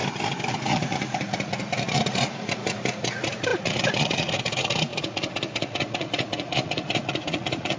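1951 International pickup's engine with a three-quarter race cam running as the truck moves off slowly, a steady rapid pulsing from the exhaust that grows a little stronger a few seconds in.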